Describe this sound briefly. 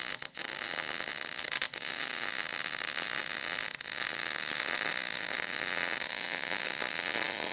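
Miller 252 MIG welder with solid wire and shielding gas, set to 17.8 and 216, running one long continuous bead on steel pipe.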